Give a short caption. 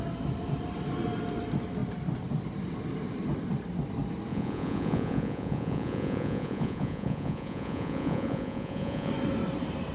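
Southeastern Class 465 Networker electric multiple unit running past along the platform.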